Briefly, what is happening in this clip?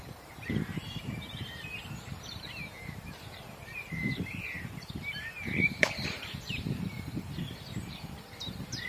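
Birds chirping and singing.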